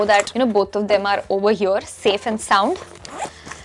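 A zipper on a small fabric pouch being pulled open, under a woman's talking.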